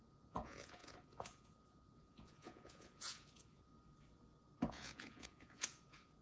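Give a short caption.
Plastic soda bottle's bottom being dipped in paint and stamped onto paper over and over.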